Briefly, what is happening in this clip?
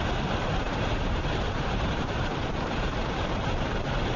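Steady rush of freefall wind buffeting a skydiver's helmet-camera microphone.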